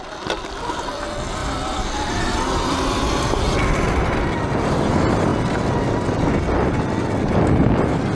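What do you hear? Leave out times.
Wind and riding noise from a Sur-Ron electric dirt bike on the move.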